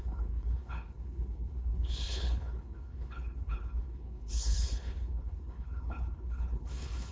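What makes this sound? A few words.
breathing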